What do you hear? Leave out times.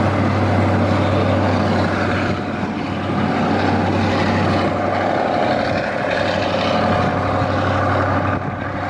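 Diesel locomotive engine running with a steady low hum as a passenger train passes, its coaches rumbling over the rails.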